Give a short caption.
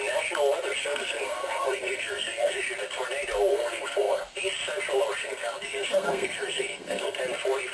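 Emergency Alert System activation on a weather radio.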